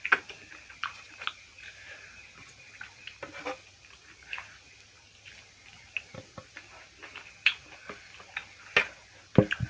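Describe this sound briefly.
Two people eating rice and mutton curry by hand: chewing and mouth smacks with scattered sharp clicks and clinks of stainless-steel plates and bowls.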